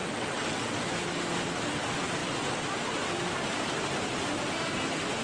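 Small waterfall cascading over rocks: a steady, unbroken rush of white water.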